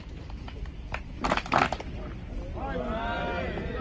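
A person's voice speaking loudly to a group from about three quarters of the way in, preceded by a cluster of sharp clicks about one and a half seconds in, over a steady low outdoor rumble.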